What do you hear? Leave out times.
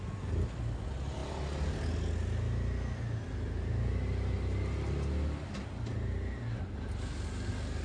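Vehicle engine running while driving, its pitch rising and falling with speed.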